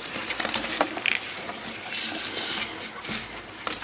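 Someone climbing down a metal rung ladder: irregular knocks and scuffs of hands and boots on the rungs, over a steady rustle of clothing and movement.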